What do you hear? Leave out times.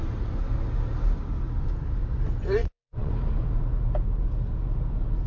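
Steady low road and engine rumble inside a moving car's cabin.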